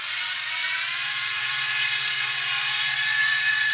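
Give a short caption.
Electric motors and propellers of an RC airship whining, the pitch rising and falling as the throttle changes.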